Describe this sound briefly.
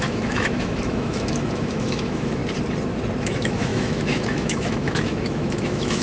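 Steady low hum inside a car cabin, with small clicks of chewing.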